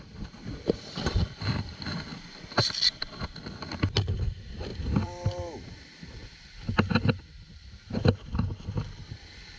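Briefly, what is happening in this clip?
Small waves washing onto a shingle beach, with wind gusting on the microphone and scattered knocks throughout.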